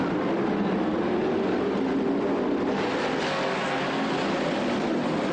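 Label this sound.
race trucks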